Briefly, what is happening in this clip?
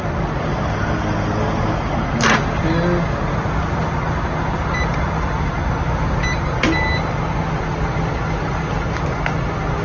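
Steady low hum of an idling truck engine, with a few sharp clicks and faint short beeps as keys are pressed on a fuel-island card terminal.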